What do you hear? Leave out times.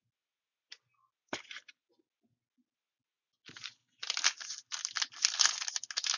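A foil trading-card pack being crinkled and torn open by hand: a few short rustles.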